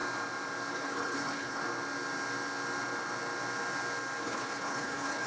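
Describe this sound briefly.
Hanchett VR Series knife grinder running, its grinding-wheel motor and hydraulic drive making a steady whine as the grinding head strokes down the length of the table.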